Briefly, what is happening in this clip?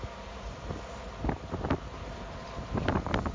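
EMD diesel locomotives running with a steady low hum and a faint whine.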